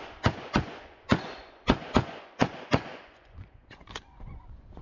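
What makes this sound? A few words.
pistol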